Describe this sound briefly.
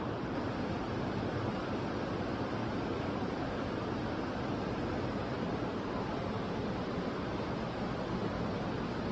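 Steady rush of a fast-flowing river or creek, an even noise that does not change.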